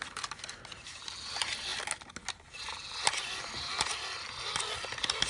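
Hand-crank dynamo of a crank-charged solar flashlight being wound by hand to charge its battery: a continuous gear whir with many irregular clicks and ticks.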